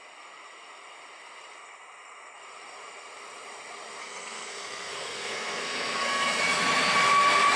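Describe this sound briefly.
Frecciarossa electric high-speed train approaching and passing at speed.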